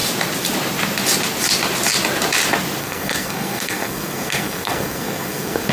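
Mandarin peel being pulled away from the fruit by hand: faint, irregular crackles and small tearing sounds, a couple a second.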